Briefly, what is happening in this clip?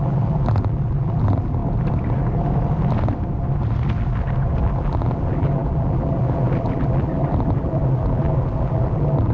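Steady wind buffeting the microphone and tyre rumble on rough asphalt from a camera mounted low on a moving e-bike, with a faint whine that slowly sinks in pitch.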